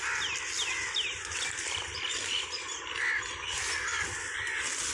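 Birds calling over and over, several short rising-and-falling calls a second overlapping one another.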